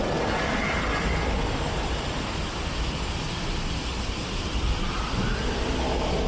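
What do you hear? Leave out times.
City street traffic: a steady wash of engine and tyre noise from passing vehicles.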